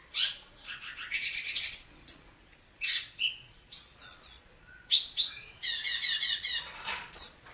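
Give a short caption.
Caged cucak cungkok singing loudly in high, sharp bursts, its typical 'tembakan' shots. Short calls alternate with longer, rapid rattling trills and come in quick succession with brief gaps.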